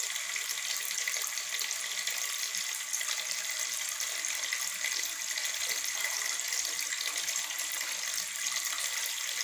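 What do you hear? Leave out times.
Small cement tabletop water fountain running: water spilling from the upper bowl down into the pebble-filled basin with a steady splashing trickle.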